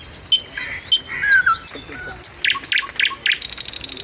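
Birds calling: short clear high notes repeated about twice a second, then several sharp chips, then a fast rattling trill near the end.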